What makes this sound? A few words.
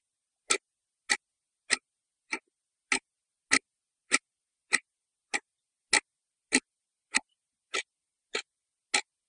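clock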